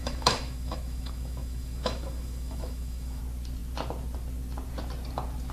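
Scattered light clicks and taps of the keypad's plastic back plate and screws being handled and set against the wall, the loudest about half a second in, over a steady low hum.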